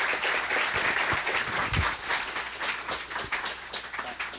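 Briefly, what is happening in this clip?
Audience applause.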